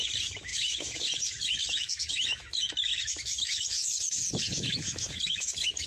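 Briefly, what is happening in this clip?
A flock of budgerigars chattering without a break, a dense warble of high chirps and squawks, with low wing flaps now and then.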